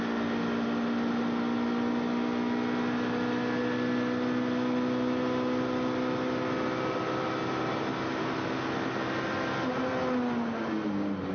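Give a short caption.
Toyota AE111 Trueno's 4A-GE 20-valve four-cylinder engine, heard from inside the cabin, accelerating hard on track.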